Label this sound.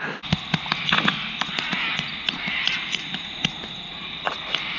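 insects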